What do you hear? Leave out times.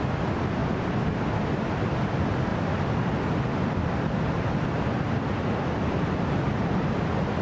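Steady rushing of a fast mountain river running white over rocks, an even, unbroken water noise.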